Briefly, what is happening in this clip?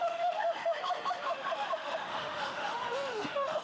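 Studio audience laughing, many voices at once, loud and sustained without a break.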